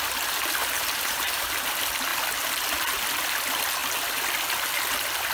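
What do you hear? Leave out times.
Desert wash running with shallow, muddy monsoon runoff: a steady rush of water flowing over gravel and stones.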